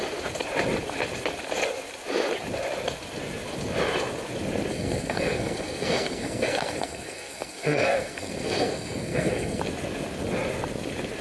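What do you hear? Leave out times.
Mountain bike riding fast down a dirt forest trail, heard from a camera mounted on the bike: a steady rush of wind and tyre noise, broken by sharp clicks and knocks as the bike goes over bumps, with the rider's heavy breathing.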